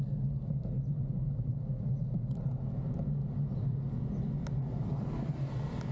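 Steady rumble of road and wind noise while riding a gravel bicycle, with a few sharp ticks. A broader rushing noise swells up about five seconds in.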